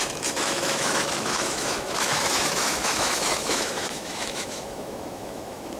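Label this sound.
footsteps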